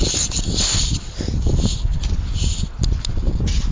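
Wind rumbling on a handheld camera's microphone, with bursts of rustling and scraping handling noise and a few light knocks as the camera is swung around.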